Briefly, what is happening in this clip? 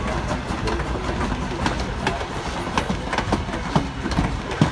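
Strasburg Railroad passenger coaches rolling past close by, their steel wheels clicking over the rail joints.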